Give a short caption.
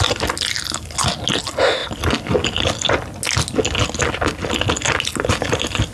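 Close-miked chewing of steamed yellow stingray.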